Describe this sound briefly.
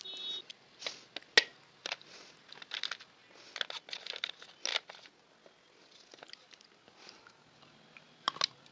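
Close-miked crunching and chewing of hard, dry mineral snacks (baked-clay biscuits and chalk sticks): irregular sharp bites and gritty crackles.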